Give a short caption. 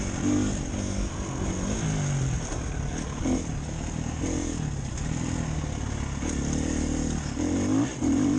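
Motocross dirt bike engine, heard from the rider's helmet, revving up and dropping back over and over as the bike accelerates and backs off around the track.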